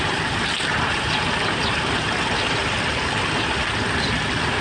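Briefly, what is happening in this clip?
A small engine running steadily.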